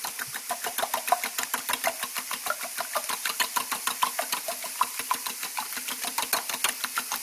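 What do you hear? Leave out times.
Metal fork beating eggs in a ceramic bowl.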